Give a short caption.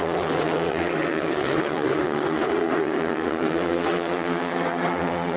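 Four 500 cc single-cylinder speedway motorcycles racing around the track, their engines blending into one steady, loud drone.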